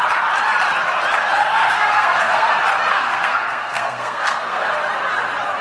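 Large audience laughing hard, a dense wash of laughter that eases off a little in the second half.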